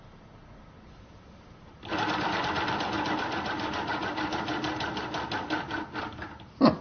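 Small home-built gamma Stirling engine running, starting about two seconds in with a fast rhythmic mechanical clatter of about ten beats a second that slows slightly, then a few loud knocks near the end as it stops. The builder puts the stopping down to too much timing.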